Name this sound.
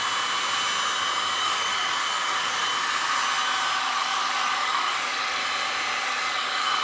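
heat gun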